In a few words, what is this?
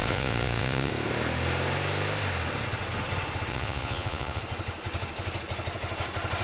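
motorcycle engine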